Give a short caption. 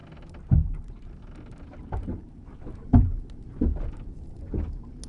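Ambient sound bed.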